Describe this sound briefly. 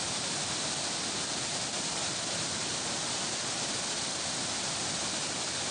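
Steady, loud rush of a wide multi-tiered waterfall pouring over rock ledges into a pool.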